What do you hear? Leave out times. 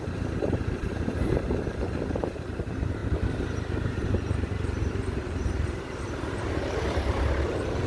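Motorcycle engine running at riding speed over a rough unpaved road, with road and wind noise and frequent small knocks and rattles.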